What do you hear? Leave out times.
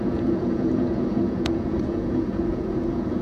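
Train rolling steadily past: a continuous rumble of wheels on rail with a steady low hum, and a couple of sharp clicks.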